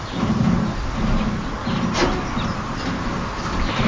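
Wind gusting on the microphone, an uneven low rumble, with one sharp click about two seconds in.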